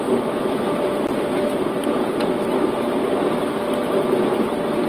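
Steady engine and road noise inside the cab of a truck at highway speed, with a faint steady tone running through it.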